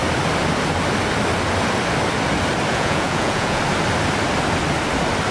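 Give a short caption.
Fast mountain stream rushing over rocks and a small cascade, a steady rush of water.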